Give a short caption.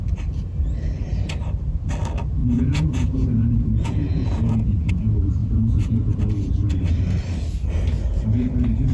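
Felt-tip marker rubbing and scratching across paper in many short, repeated strokes while colouring in.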